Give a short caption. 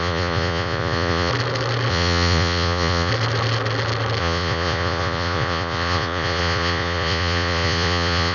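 Motorcycle engine running steadily at cruising speed, its low hum rising and falling a little in pitch, over a rush of wind and road noise.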